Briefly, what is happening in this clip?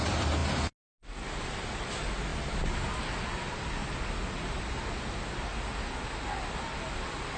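Floodwater rushing in a torrent down a street, a steady even rush.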